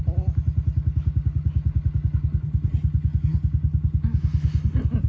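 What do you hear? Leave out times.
Small dirt bike engine idling with a steady, rapid chug.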